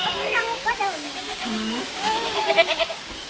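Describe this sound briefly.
Goats bleating several times, mixed with young children's voices.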